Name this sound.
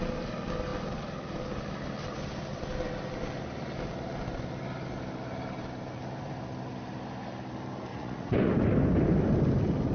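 demolition explosion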